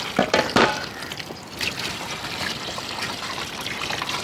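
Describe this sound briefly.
Milk poured in thin streams from cartons into a large aluminium pot of chopped chocolate and milk, trickling steadily.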